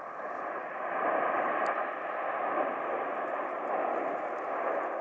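Jet engines of the Red Arrows' nine BAE Hawk T1 trainers flying past in close formation: a steady jet roar that swells about a second in and then holds.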